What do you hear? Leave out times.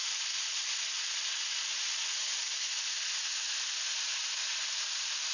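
Floured chicken pieces deep-frying in hot oil in a saucepan: a steady, even sizzle.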